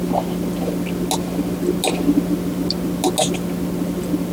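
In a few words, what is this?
computer mouse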